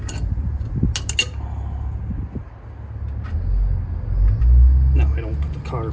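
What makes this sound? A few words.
wrench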